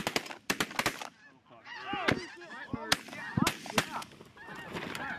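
A volley of shotgun blasts, several quick shots in the first second and a few more about three to four seconds in, with a flock of geese honking overhead.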